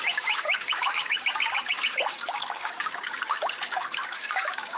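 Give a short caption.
Small stream trickling steadily, with occasional knocks of green bamboo poles being laid and handled.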